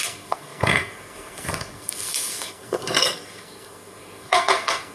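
Kitchen items and a ceramic bowl being handled and set down on a table: scattered knocks and rustles, a clink with a brief ring about three seconds in, then a quick run of four sharp taps near the end, the loudest sounds.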